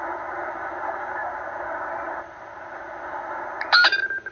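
Tecsun H-501X shortwave receiver in upper-sideband mode playing band noise as it is tuned across empty frequencies. About four seconds in, a click is followed by a steady whistle: the beat tone of a signal's carrier as the receiver lands on a station.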